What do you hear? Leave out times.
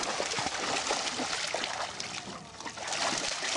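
Dogs wading and splashing in shallow lake water, a continuous mix of sloshing and splashes.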